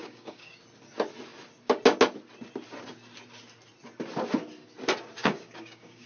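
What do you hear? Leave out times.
Irregular knocks, taps and scrapes as a hollow coated box is handled and set in place.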